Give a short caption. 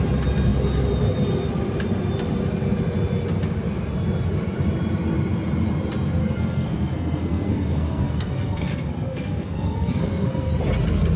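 A LiAZ 5292.65 city bus heard from inside while driving: a heavy low drivetrain rumble with road noise, and whining tones that slowly rise and fall with speed.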